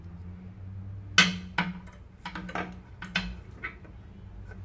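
A handful of sharp metallic clinks and taps from metal tools and the soldering iron being handled during soldering work, clustered between about a second and a half and four seconds in, over a faint low hum.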